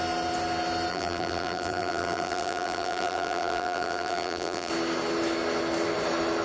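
Indexable-insert face mill on a CNC machining center cutting across a metal block: a steady machining sound with several steady tones over the noise of the cut and chips. About four and a half seconds in, one of the tones drops out and the pitch pattern shifts.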